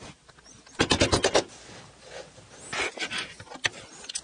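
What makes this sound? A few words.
tool handling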